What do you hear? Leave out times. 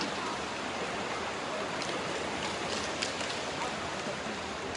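Steady, even wash of indoor swimming-pool noise: water splashing from swimmers racing breaststroke, echoing in a large pool hall. A couple of brief faint voices call out along the way.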